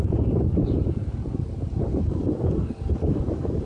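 Wind buffeting the microphone: a dense, uneven low rumble that swells and dips.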